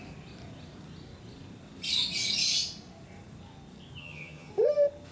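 Caged collared dove of the long-cooing 'pelung' kind starting its coo near the end: a short rising note, then a second that rises into a long, steady low coo. Faint small-bird chirps sound behind it, and a second-long burst of hissing noise comes about one and a half seconds in.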